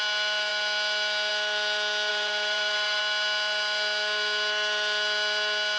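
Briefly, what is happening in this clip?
Small electric motor spinning the magnet rotor of a Delayed Lenz Effect test bench.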